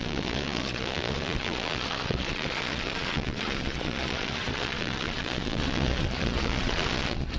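Wind buffeting the microphone hard, with water rushing and splashing along the hull of a Snipe dinghy sailing fast in strong, gusty wind. The noise is loud and unbroken.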